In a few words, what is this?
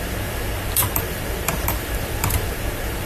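computer keyboard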